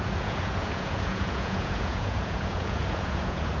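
Steady rushing noise of wind on a phone's microphone outdoors, an even hiss with an unsteady low rumble underneath.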